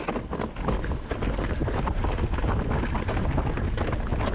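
Wind rushing over the microphone, with many sharp rattles and knocks from a mountain bike's frame, chain and suspension as it runs fast over a rocky trail.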